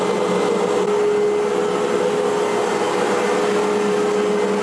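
Shop dust collector and CNC router running together: a loud, steady rush of air with a steady whine, the motor having just come up to speed.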